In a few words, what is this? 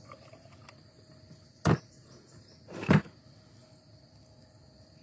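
toy car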